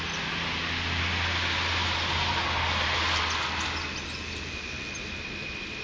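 A car passing on the road, its tyre and engine noise swelling to a peak about three seconds in and then fading. Under it runs steady background noise from the nearby dam.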